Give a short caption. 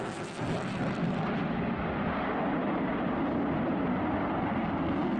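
Su-27 fighter jets' twin turbofan engines in display flight: a loud, continuous rushing jet noise. It swells and fades as the aircraft pass.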